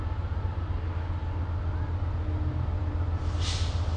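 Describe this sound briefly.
Diesel locomotive engine rumbling steadily and growing louder as a freight train approaches.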